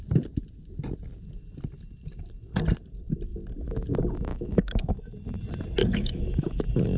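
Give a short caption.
Underwater water noise picked up by a submerged action camera: a muffled low rumble of moving water with gurgles and scattered sharp clicks.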